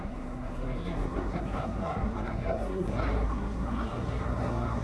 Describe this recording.
essen-steele: straßenfest kaiser-otto-platz